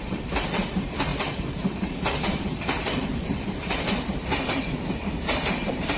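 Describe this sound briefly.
Train of LHB AC passenger coaches running past at speed: a continuous rumble with a rhythmic clickety-clack of wheels over rail joints.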